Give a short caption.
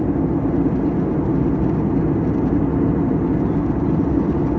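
Steady in-flight cabin drone of a jet airliner heard inside the passenger cabin: engine and airflow noise as a constant low hum that does not change.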